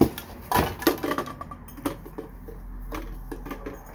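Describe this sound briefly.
Handling noise from a small 2-quart crock pot, its plastic lid and its cardboard box.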